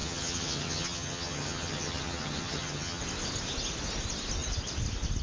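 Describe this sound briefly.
A flock of American goldfinches twittering, a dense run of short high chirps, over steady wind noise on the microphone.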